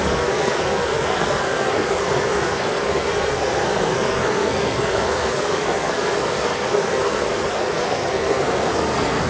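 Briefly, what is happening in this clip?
Steady, even rush of heavy rain from a thunderstorm ambience, with no thunder in this stretch.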